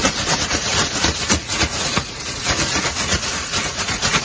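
Thin plastic bag crinkling and rustling in quick, irregular crackles as it is shaken by hand to coat pieces of thick fried tofu in a soy-sauce and ginger marinade.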